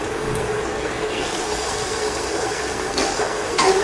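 Bread-crumb-coated vegetable cutlets deep-frying in hot oil, a steady bubbling sizzle. There are two short, louder bursts near the end as another cutlet goes in.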